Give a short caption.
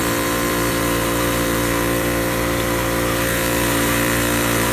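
Yong Heng 4500 psi HPA compressor running as it fills an air tank, played sped up so its hum jumps higher in pitch in several steps.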